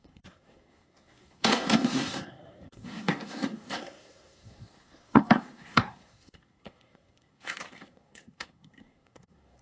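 Utensils scraping and knocking against a ceramic baking dish as filling is spooned into acorn squash halves, with two sharp clinks a little past halfway.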